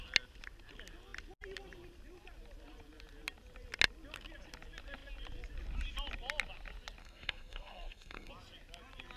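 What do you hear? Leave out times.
Five-a-side football in play: players' shouts and calls across the pitch.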